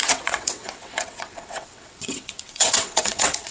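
Irregular plastic clicks and knocks from handling a JG P90 airsoft gun's body and buttstock while the battery is being taken out, with a quick run of clicks about a third of half a second in and a louder cluster about two and a half seconds in.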